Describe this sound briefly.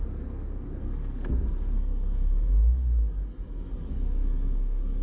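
Low rumble of a car driving, swelling and easing several times.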